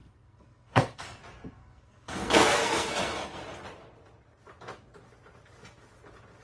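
Off-camera handling noises in a shop: a sharp knock about a second in, then a louder scraping rattle that lasts about a second and a half and fades, with a few small clicks after.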